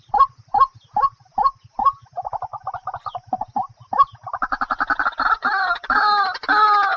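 Fowl clucking repeatedly in short calls about two a second, breaking into a fast stuttering run of calls in the middle. The calls grow louder and fuller from about four and a half seconds in.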